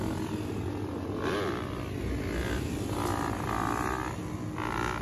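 Yamaha YZ250F dirt bike's single-cylinder four-stroke engine revving in several bursts over a steady engine drone as the rider holds a stand-up wheelie.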